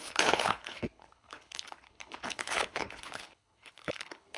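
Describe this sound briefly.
Thin plastic carrier bag rustling and crinkling as takeout containers are pulled out of it.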